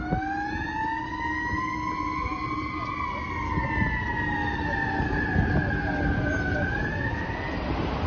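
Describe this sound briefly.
Fire engine siren wailing.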